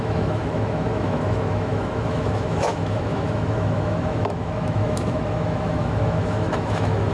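A steady low mechanical hum, like a fan or kitchen appliance, with a few sharp clicks and knocks of kitchen utensils against containers while salad ingredients are layered in. The two loudest knocks come about two and a half and four seconds in.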